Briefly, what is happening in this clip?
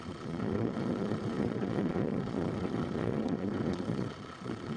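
Shepherd's whistle commands to a working kelpie.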